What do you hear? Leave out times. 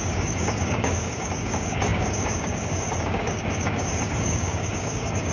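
ZCU-30 diesel-electric locomotive running along the line, heard from its cab as steady engine and rail noise.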